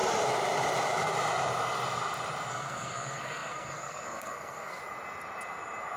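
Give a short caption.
CTrain light-rail train passing close by on its track.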